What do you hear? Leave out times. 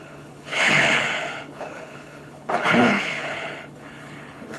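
A person breathing heavily.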